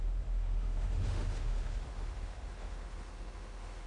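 Rushing water with a steady low rumble underneath, swelling about a second in and easing off after the second second.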